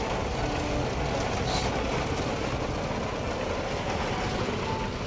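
Steady road and engine rumble of a car driving in the rain, heard from inside the cabin.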